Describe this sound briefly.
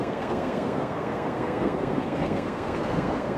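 Whitewater rapids rushing and splashing around an inflatable kayak, with wind buffeting the microphone.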